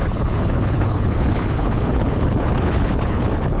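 Triumph Speed Twin 900's parallel-twin engine running steadily while the motorcycle cruises, with wind noise on the microphone.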